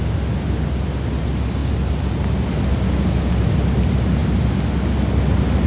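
Steady outdoor ambience on a golf course, an even background hiss with a few faint, high bird chirps.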